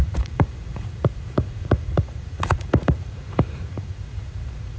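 Stylus tip tapping on a tablet's glass screen during handwriting: a quick, irregular run of small clicks that stops about three and a half seconds in.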